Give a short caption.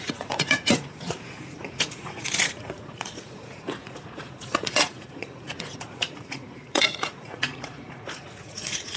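Close-up eating sounds of people eating rice and curry by hand: chewing, lip smacks and fingers working food on steel plates, heard as irregular sharp clicks and small wet noises.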